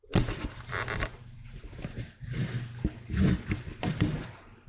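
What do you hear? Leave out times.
Rustling and scraping noises with several sharp knocks, over a steady low hum.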